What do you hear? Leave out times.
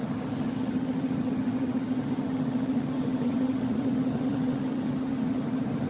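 Steady hum with a constant low tone over an even hiss: the ambience of a large mosque hall picked up through its sound system during a silent prostration.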